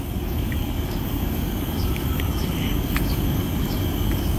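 Birds chirping: scattered short, falling calls over a steady low rumble.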